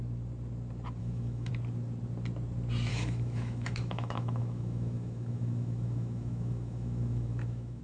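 A rotary cutter slicing through two layered fabric squares along an acrylic ruler: one short scraping stroke about two and a half seconds in, with light clicks and taps of the cutter and ruler on the cutting mat. A steady low hum sits underneath.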